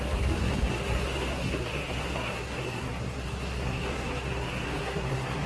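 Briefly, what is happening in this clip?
Heavy rain pouring down in a thunderstorm.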